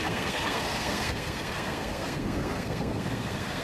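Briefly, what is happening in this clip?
A freight train of MA100 hopper wagons hauled by a Vossloh G1206 diesel locomotive passes.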